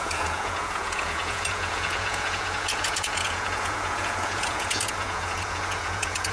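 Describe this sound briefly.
1964 Pontiac Bonneville's V8 idling steadily, heard from inside the cabin as a low hum, with scattered light clicks and rattles.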